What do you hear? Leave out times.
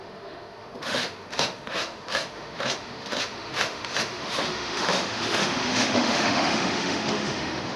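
A small tool scraping and tapping inside a mussel shell as it works mixed Rapid Repair paste.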